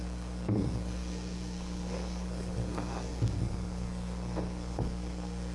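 A metal mill XY-table assembly is set down and handled on a wooden table: one sharp knock about half a second in, then a few lighter knocks. A steady low hum runs underneath.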